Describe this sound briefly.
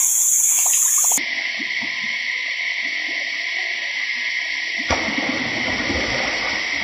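Steady, high-pitched drone of tropical forest insects.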